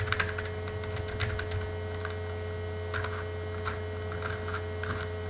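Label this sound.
twisty puzzle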